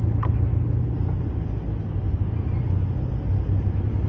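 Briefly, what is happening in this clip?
Car on the move, heard from inside the cabin: steady engine and road noise.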